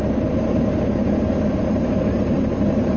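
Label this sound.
bus engine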